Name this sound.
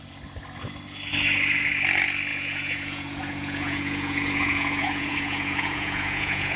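tractor engine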